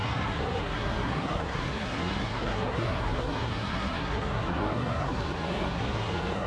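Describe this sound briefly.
Loud, steady rush of wind over the jumper's camera microphone during wingsuit flight.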